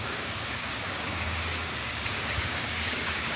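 Steady, even rush of water in a narrow rock gorge, with a faint click near the end.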